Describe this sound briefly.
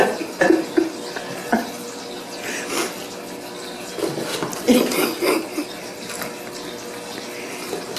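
Kittens playing on a tile floor: scattered knocks and clatters of paws and toys.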